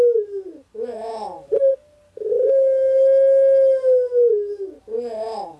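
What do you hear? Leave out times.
Caged ringneck dove cooing.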